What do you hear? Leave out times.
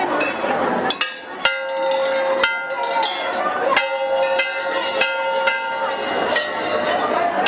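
Large brass temple bells struck again and again by devotees.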